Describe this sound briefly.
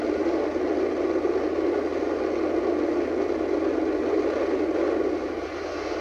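Steady rush of wind and aircraft engine noise at the open door of a single-engine jump plane as a tandem skydiving pair sits in the door and exits. It starts abruptly and stays steady.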